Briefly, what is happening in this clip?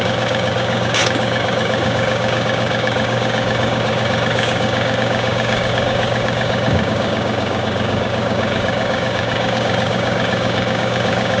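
John Deere 2038R compact tractor's three-cylinder diesel idling steadily.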